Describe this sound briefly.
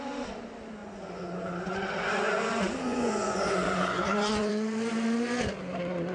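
Rally car engine revving hard as the car comes up to and through the bend.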